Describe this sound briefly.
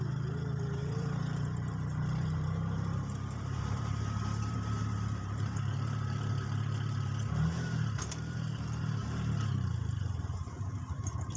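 A motor vehicle's engine running.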